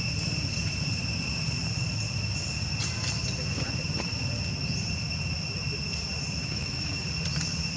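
Steady, unbroken high-pitched drone of insects, one whining tone with a fainter higher overtone, over a low background rumble, with a couple of faint brief sounds about three seconds in and near the end.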